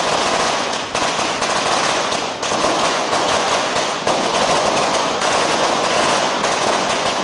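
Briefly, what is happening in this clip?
A long string of small firecrackers, a judas belt, going off on the pavement in a continuous rapid crackle of bangs.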